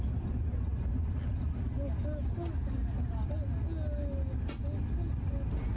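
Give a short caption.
Steady low rumble inside the passenger carriage of a Frecciarossa high-speed train running at speed, with faint voices in the background.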